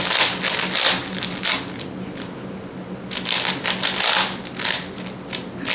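3x3 Rubik's cube layers being turned fast through an algorithm: rapid runs of plastic clicks and clacks. They come in two bursts, the second starting about three seconds in.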